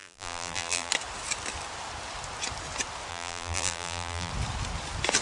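Folding camp shovel scraping and knocking through ash and embers on slate: scattered sharp clicks and scrapes over a steady hiss.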